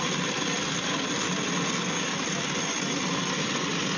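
Cotton candy machine running: a steady, even whir from its spinning head while pink floss is wound onto a stick.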